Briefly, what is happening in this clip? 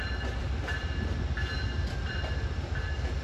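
Amtrak Northeast Regional train hauled by an ACS-64 electric locomotive rolling slowly past. It makes a steady low rumble with scattered wheel clicks and high, thin squealing tones.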